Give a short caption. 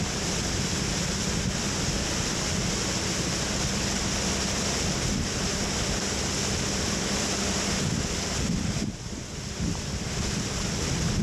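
Steady rush of wind on the microphone mixed with water noise, dipping briefly a few times.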